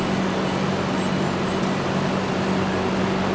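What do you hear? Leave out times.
Steady mechanical hum of hangar equipment, a constant low drone over a wash of machine noise.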